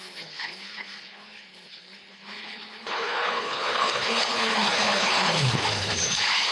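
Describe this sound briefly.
Rally cars driven hard on a tarmac stage, their engines revving up and dropping back again and again as they brake, shift gear and accelerate through the bends, loud and close.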